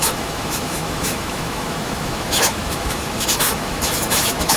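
Felt-tip marker writing on paper: faint, short scratchy strokes in irregular clusters, busiest in the second half.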